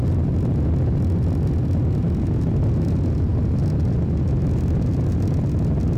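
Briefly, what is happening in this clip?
Cabin noise inside a Boeing 777-300ER taxiing: a loud, steady low rumble from the engines and the moving airliner.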